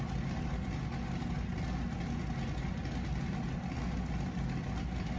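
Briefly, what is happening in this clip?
Turbocharged small-block Chevy V8 running on E85, freshly fitted with a Comp Cams 280HR hydraulic roller cam, starting up from cold.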